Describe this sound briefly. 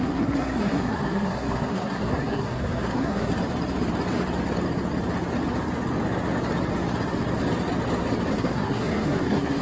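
Troy-Bilt Bronco riding lawnmower running steadily with its mower deck shredding leaves.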